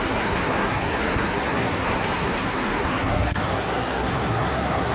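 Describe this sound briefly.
Shallow river running over stones: a steady rush of flowing water.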